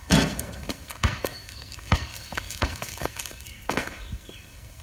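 A basketball bouncing on an outdoor concrete court: five sharp bounces roughly a second apart, the first ringing on briefly.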